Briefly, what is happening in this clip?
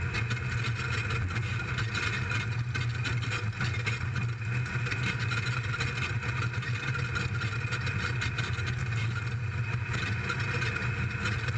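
Built LS1 V8 engine of an off-road race buggy running at speed, heard from inside the cockpit: a loud, steady drone with little change in pitch.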